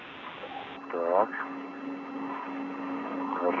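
Spacewalk air-to-ground radio loop: a thin hiss with a steady low hum from about a second in, a brief faint voice, and a man starting to speak near the end.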